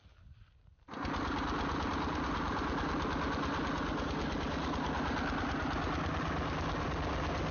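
Rice threshing machine running at full work, belt-driven by a single-cylinder diesel engine: a loud, steady mechanical clatter over a rapid engine chug as rice straw is fed into the drum. It starts abruptly just over half a second in.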